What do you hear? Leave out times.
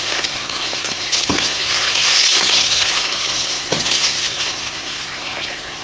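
Leaves and branches rustling and shaking, with many irregular snaps and cracks of twigs, as an elephant works at a tree.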